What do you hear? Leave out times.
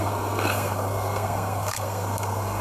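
Camera handling clicks while the camera is swung up and zoomed.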